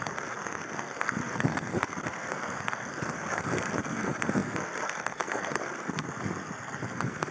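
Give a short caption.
Steady rain falling on a small sailing catamaran and the choppy lake around it, with uneven low rumbles coming and going.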